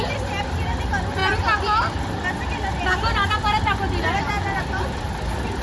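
Overlapping chatter of a group of children and adults, with no single clear speaker, over a low steady rumble.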